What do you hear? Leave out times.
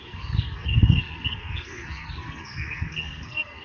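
Small birds chirping and twittering in a busy, continuous outdoor chorus.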